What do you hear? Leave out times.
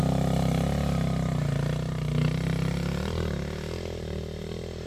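Small dirt bike engines running and revving, the pitch rising and falling.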